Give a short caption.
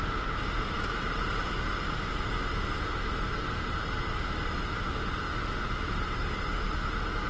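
Single-engine piston airplane's engine and propeller droning steadily, heard from inside the cockpit on approach to landing.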